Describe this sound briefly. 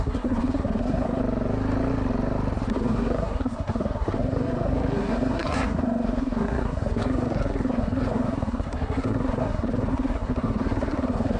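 Yamaha Ténéré adventure motorcycle engine running at low, fairly steady revs as it climbs an off-road trail, with stones crunching and crackling under the tyres.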